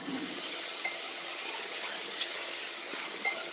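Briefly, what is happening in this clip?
Steaks sizzling on the grate of a charcoal kamado grill as they go on for the final sear of a reverse sear.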